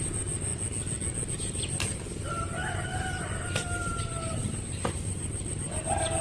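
A rooster crowing in one long drawn-out call that falls slightly at its end, with a second crow starting near the end. Three sharp strikes of a hand hoe chopping into dry soil come between.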